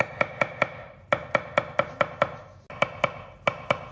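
Chinese cleaver chopping ginger on a wooden chopping board: quick knife strokes about five a second, in three runs with short pauses between, as the ginger is cut fine.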